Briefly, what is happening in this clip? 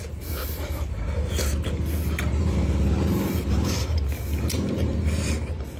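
A person chewing crunchy, juicy bilimbi (iba) fruit.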